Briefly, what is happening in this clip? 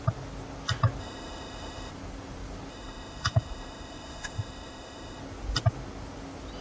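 Computer mouse clicking, faint single clicks and quick double clicks in small clusters over a faint steady hum.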